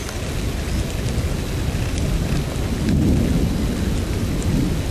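Distant thunder: a low rolling rumble that swells about three seconds in, over steady wind noise.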